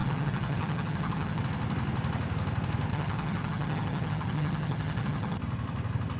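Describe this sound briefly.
Small petrol engine of a water pump running steadily.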